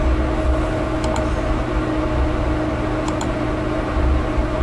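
Computer mouse clicking: three quick pairs of clicks about two seconds apart, over a faint low hum.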